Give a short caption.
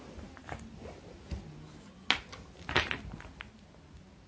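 Wooden alphabet blocks being handled by a small child: a few hard clacks of wood on wood.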